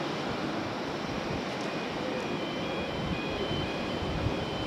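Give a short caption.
Steady airport apron noise: an even rush of aircraft engines and ground equipment.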